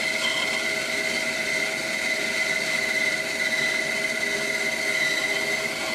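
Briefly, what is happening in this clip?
Rikon 10-305 benchtop bandsaw with a 3/16-inch 4 TPI skip-tooth blade cutting through a thick glued-up wood blank: a steady motor and blade hum with the hiss of the cut.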